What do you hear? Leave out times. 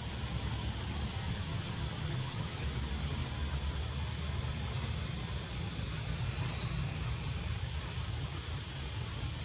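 Steady high-pitched drone of an insect chorus, its level shifting slightly now and then, over a low rumble.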